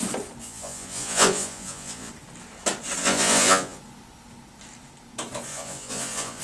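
A cardboard box being opened by hand: several sharp scrapes of the cardboard flaps, the longest about three seconds in, then softer rustling as the flaps are folded back.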